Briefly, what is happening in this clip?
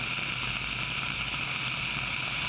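Sikorsky HH-60 Pave Hawk helicopter in flight, heard from a camera mounted outside the cabin: a steady noise of its twin turboshaft engines and rotor mixed with rushing air.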